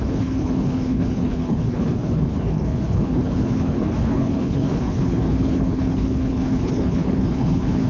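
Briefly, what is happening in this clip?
Scion FR-S flat-four boxer engine with an equal-length header and GReddy muffler, pulling hard through winding corners, heard from inside the cabin over steady tyre and road rumble. The engine note rises and falls with the throttle.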